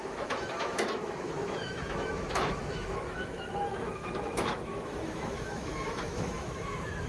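Heavy truck running steadily while a steel shipping container is moved onto it, with several sharp metallic clanks a second or two apart.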